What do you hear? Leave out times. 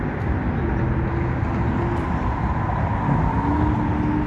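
Steady low rumble of road traffic on the elevated roadway overhead, with faint tones of passing vehicles drifting up and down in pitch.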